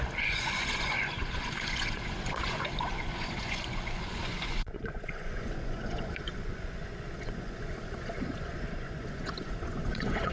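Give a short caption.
Seawater sloshing and splashing against a GoPro's waterproof housing held at the surface, a continuous choppy wash that is broken by two abrupt cuts.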